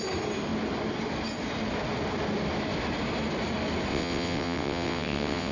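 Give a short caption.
Freight train of autorack cars rolling past close by, a loud, steady rumble of steel wheels on the rails.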